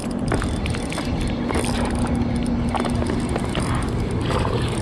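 Spinning reel being cranked to retrieve line: a steady gear hum that starts about one and a half seconds in and stops a little past halfway. Under it runs a steady low rumble with scattered small clicks of handling.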